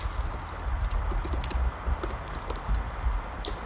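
Typing on a computer keyboard: a run of quiet, irregularly spaced keystrokes as a short command is typed.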